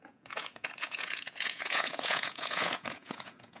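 The wrapper of a 2018 Bowman Draft trading-card pack being torn open by hand, crinkling and crackling for about three seconds, starting about half a second in.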